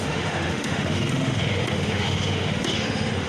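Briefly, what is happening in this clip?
Long heavy fish knife chopping fish fillets into pieces on a wooden log block.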